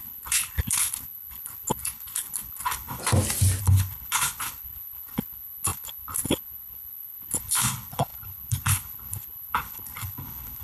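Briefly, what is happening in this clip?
Irregular small plastic clicks and taps from hands handling an opened mobile phone, sliding SIM cards into its slots and fitting parts during reassembly.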